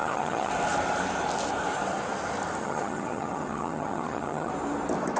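Steady outdoor rumble with clothing rustling against a body-worn camera during a pat-down, and a few sharp clicks about four and a half seconds in as small items are set down on a patrol car's hood.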